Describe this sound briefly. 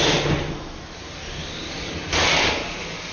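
Impacts between 3lb combat robots in the arena.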